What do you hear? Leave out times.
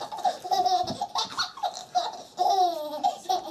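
Baby laughing in repeated bursts of high-pitched giggles and squeals.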